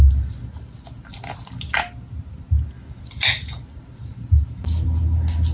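Cutlery handling on a ceramic plate: a dull knock at the start, then a few sharp clinks and softer knocks. A low steady hum sets in near the end.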